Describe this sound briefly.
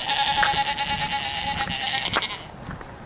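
Goat bleating: two long, steady-pitched, quavering bleats.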